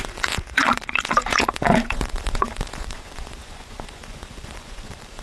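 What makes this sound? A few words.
underwater camera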